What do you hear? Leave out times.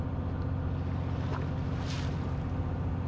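Fishing boat's motor running with a steady low hum, with a few short rushes of hiss over it.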